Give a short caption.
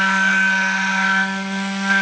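Electric pad sander running on a wooden window sash, sanding down epoxy filler: a steady motor hum with a rubbing sound as the pad works the wood.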